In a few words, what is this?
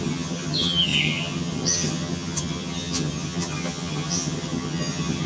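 animal call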